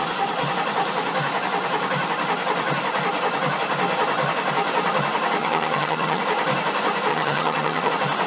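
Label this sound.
starter motor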